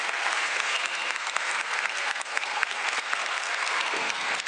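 Large stadium crowd applauding steadily, many hands clapping at once without a break.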